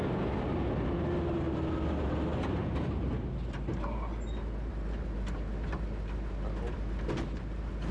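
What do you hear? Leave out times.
1941 Universal Carrier's Ford flathead V8 engine and tracks running on the move, heard from the open crew compartment.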